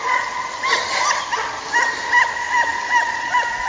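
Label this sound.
dog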